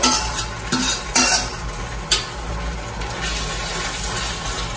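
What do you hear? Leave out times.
Chicken marinated in tomato sauce sizzling as it drops into a hot frying pan, the sizzle slowly dying down. A spatula scrapes and clinks against a stainless steel bowl.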